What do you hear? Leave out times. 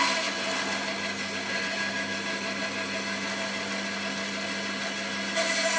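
Bandsaw running with its blade cutting through the resin of a Dalle de Verre panel of thick slab glass, a steady whine that grows louder while the panel is pushed into the cut.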